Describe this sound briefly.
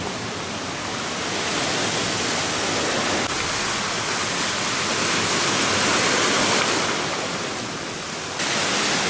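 Storm waves whipped up by a lodos gale crashing against a seawall and surging onto the shore.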